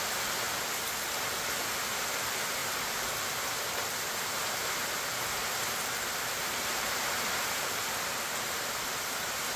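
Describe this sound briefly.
Steady rain falling on the leaves of pecan trees and on grass, an even, constant hiss of drops.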